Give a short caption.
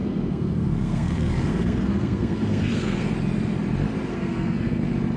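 Suzuki X4 motorcycle engine running under way on a test ride, its note rising and falling a few times as the throttle changes.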